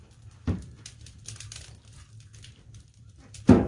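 Split firewood being loaded into an open wood stove's firebox: scattered knocks of wood against wood and iron, with the fire crackling. About three and a half seconds in comes a sharp, loud sound with a brief pitched tone.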